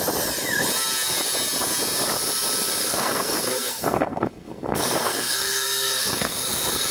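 Electric drill boring a one-inch hole through a fiberglass boat deck. It runs steadily, stops briefly about halfway through and then starts again.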